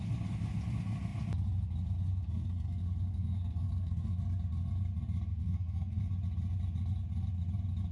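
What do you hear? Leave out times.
Deep, steady exhaust rumble of classic muscle cars idling and pulling slowly away from the show, among them an orange first-generation Chevrolet Camaro and an orange Plymouth Barracuda.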